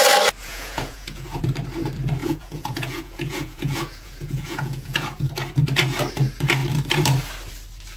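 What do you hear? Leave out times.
Wood lathe spinning with a gouge cutting the turning wood.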